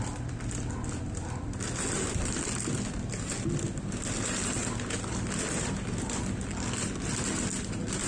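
Clear plastic bags crinkling and rustling as a car head unit and its mounting frame are handled and unwrapped, in irregular crackly rustles that get louder near the end.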